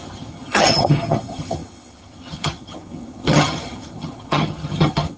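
Refrigerator door being opened and shut: a sharp clack a little under a second in, then a few softer knocks later on.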